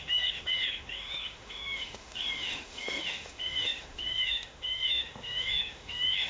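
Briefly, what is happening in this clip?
Predator call sounding a prey distress cry.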